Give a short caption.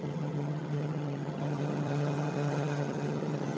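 Honda Civic Type R's naturally aspirated four-cylinder VTEC engine heard from inside the cabin, working hard on a track lap.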